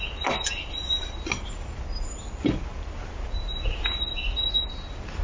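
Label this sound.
knife on wood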